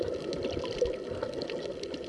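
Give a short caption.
Water gurgling and bubbling, heard with the microphone under water: a steady, muffled rush with many scattered clicks and crackles.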